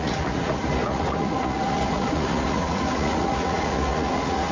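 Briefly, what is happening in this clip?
Log flume lift-hill conveyor clattering as it hauls the log boat up the incline.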